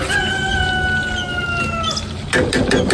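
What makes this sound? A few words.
animal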